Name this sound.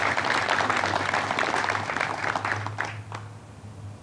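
applause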